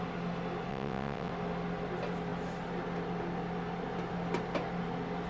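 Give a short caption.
Chicken drumsticks frying in an electric deep fryer, the oil sizzling and bubbling steadily over a steady hum.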